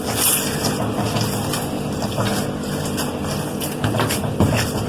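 Hands kneading soft yeast dough on a floured countertop: faint soft patting and rubbing, with a couple of slightly louder thumps about four seconds in.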